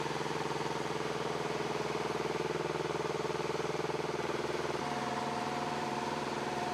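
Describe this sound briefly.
Engine of an MHU-83D/E munitions lift truck running steadily. Its pitch and tone change abruptly a few times.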